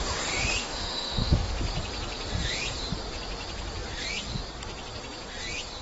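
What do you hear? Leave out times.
Outdoor insect chorus: a steady high pulsing trill.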